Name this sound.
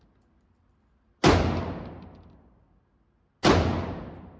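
rifle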